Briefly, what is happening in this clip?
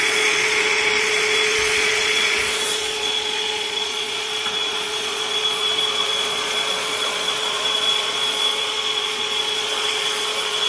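Bosch 18V cordless wet/dry vacuum running with its wands and upholstery tool: a steady motor whine, with a few faint ticks as it picks up bits of debris off a hardwood floor.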